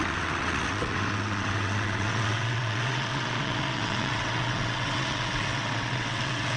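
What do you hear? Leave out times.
Allis-Chalmers 200 tractor's diesel engine working hard under load while pulling the sled.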